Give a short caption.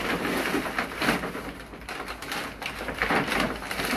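Newspaper and a plastic fertilizer sack crinkling and rustling in irregular bursts as hands work the paper in around green onion stalks and push them down into the sack.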